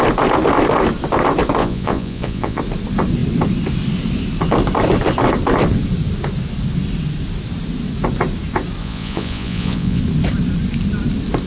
MXHX+JM Montcel, France - Avalanche
Départ des pistes de ski de fond de Crolles sur le plateau du Revard, suspens près d'un toit, la neige glisse lentement, tombera, tombera pas? puis baouf!